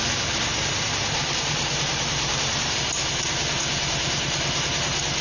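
A small engine running steadily at idle in the background, with an even pulsing beat, and a single light click a little past two and a half seconds in.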